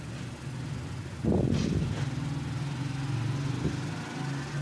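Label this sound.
motor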